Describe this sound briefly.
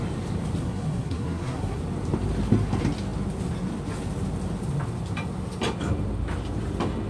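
Steady low drone of a fishing boat's engine running, with scattered small knocks and clicks from lobster net being handled on deck.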